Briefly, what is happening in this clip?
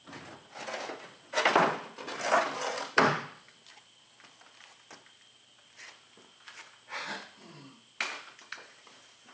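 Hands handling tools and parts: irregular knocks, clicks and clatter.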